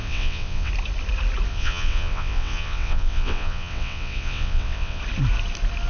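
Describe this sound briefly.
Kayak paddling on open water.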